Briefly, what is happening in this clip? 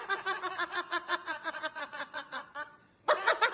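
Blue-fronted Amazon parrot mimicking laughter. It gives two long runs of rapid ha-ha-ha notes, each run sliding slowly down in pitch.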